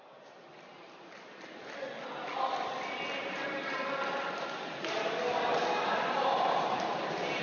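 Voices echoing in a large gymnasium, people talking and calling out, with scattered knocks. The sound comes in just after the start and grows louder, and the voices are loudest near the end.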